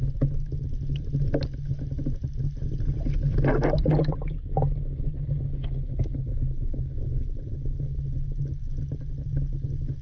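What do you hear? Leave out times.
Muffled underwater rumble picked up by a camera held below the surface. A few short knocks and water noises over it.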